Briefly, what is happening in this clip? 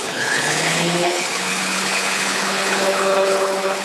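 Electric random orbital sander spinning up and running steadily, its pad sanding bare wood.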